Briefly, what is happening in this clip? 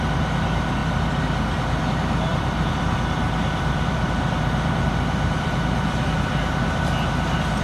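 Fire engine's diesel engine running steadily at a constant speed.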